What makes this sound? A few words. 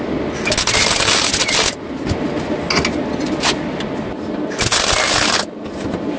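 welder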